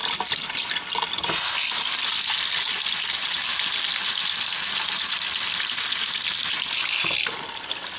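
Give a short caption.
Kitchen tap running into a stainless steel sink while parts are rinsed under it.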